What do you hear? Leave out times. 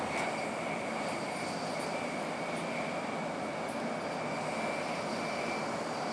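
Steady running noise of a Shinkansen bullet train at speed, heard from inside the cabin: an even rumble and hiss with a faint thin whine.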